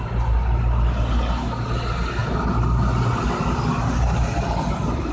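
A road vehicle passing: a low rumble with a broad rush of noise that swells about one and a half seconds in and fades near the end.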